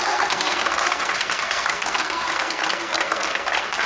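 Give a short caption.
Audience applauding: dense, steady clapping with a few voices mixed in.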